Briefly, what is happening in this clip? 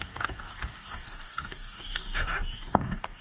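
Rain pattering and tapping on the microphone over the low running of a motorcycle engine and the swish of wet road, with many small sharp drop hits throughout.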